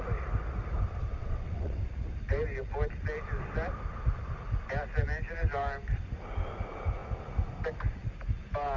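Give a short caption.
Archival Apollo radio transmissions.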